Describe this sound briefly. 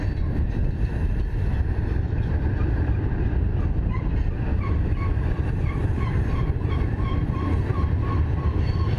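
Freight train rolling past, its cars giving a steady low rumble on the rails.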